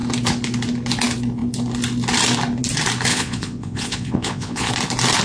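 Clear plastic produce bag of grapes crinkling as it is handled and turned in the hands: a run of irregular crackles.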